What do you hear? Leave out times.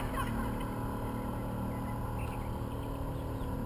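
Motorboat engine running steadily at speed, a constant drone mixed with the rush of water and wind.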